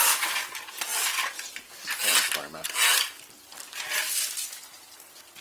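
Broom sweeping across patio paving: a series of rough scraping strokes, about one a second.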